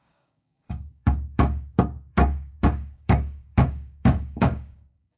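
A hammer strikes about ten heavy blows in quick succession, two or three a second, beginning about half a second in: hammering on the house's construction.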